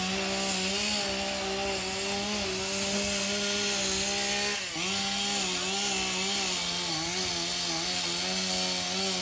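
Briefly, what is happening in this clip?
A two-stroke chainsaw running at high revs, cutting a ventilation opening through a burning shingled roof. Its pitch dips several times as the chain bites into the roof.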